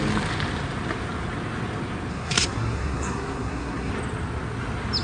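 Distant R class Hudson steam locomotive R707 working hard up a grade: a low, steady rumble. A sharp click comes about two and a half seconds in, and several short, high bird chirps follow in the second half.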